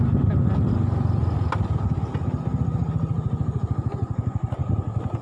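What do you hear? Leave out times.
Motorcycle engine running, heard from on the bike.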